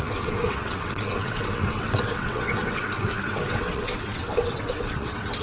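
Tap water running steadily into a pot of rice as the rice is washed.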